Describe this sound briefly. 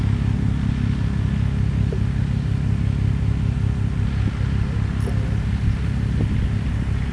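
Rotortec Cloud Dancer II ultralight helicopter running steadily.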